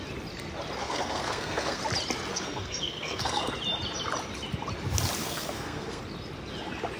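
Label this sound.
wading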